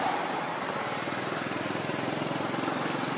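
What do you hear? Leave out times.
An engine running steadily, swelling and fading slowly in loudness.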